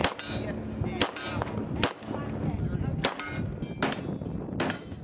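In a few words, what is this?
gunshot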